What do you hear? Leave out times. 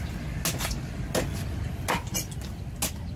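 Long knife chopping and shaving the husk off a young green coconut against a wooden chopping block.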